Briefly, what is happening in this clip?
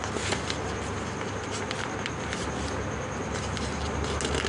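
Sheet of computer paper being folded and creased by hand.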